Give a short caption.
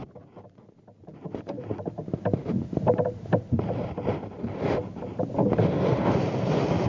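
Wind on the microphone and water noise aboard a boat on open water, with many irregular small knocks and clunks.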